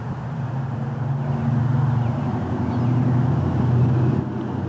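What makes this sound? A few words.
vehicle engine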